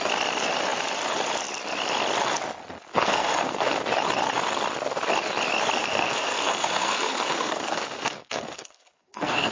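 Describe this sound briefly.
Onboard sound of a WLToys 144001 1:14-scale RC buggy driving over gravel and dirt: a dense rattling crunch of grit and stones against the chassis and wheels, with a high whine from the motor and gears coming and going.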